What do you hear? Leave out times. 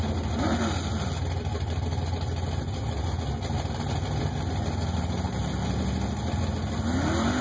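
Mega truck engine running under load as the truck races across a dirt course.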